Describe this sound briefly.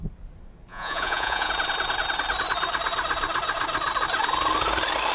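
A few low knocks.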